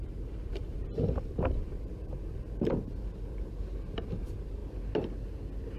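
A few sharp knocks and clunks on a plastic fishing kayak as the rod in its mounted holder and the angler's body shift against the hull, the loudest about three seconds in, with small ticks between, over a steady low rumble.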